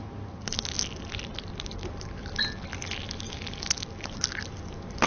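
Crunchy food being chewed: irregular crisp crunches and clicks.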